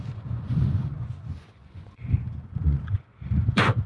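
Footsteps on mown grass: a series of soft, low thuds at walking pace, with low wind rumble on the microphone.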